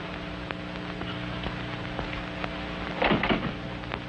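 Steady hum and hiss of an old optical film soundtrack, with a couple of faint clicks, then a brief rattle about three and a half seconds in as a door handle is tried on a locked door.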